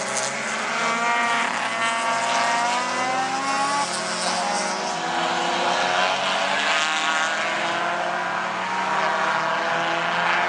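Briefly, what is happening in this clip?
Several race car engines accelerating hard, their pitch climbing through the gears and overlapping as the cars pass.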